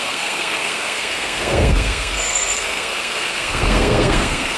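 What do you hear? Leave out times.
Steady hiss of rain with four short, low rolls of thunder spread through it.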